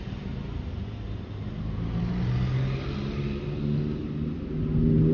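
Busy street traffic: cars and motorbikes passing close by. An engine grows louder about four and a half seconds in.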